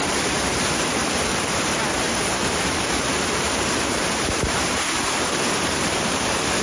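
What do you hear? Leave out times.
Fast, shallow river water rushing over rocks in rapids, a steady, even rush of water.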